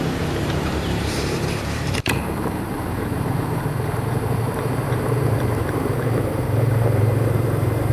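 Steady low hum of an engine running at a distance. Near two seconds in, the sound cuts out for an instant and ends in a click.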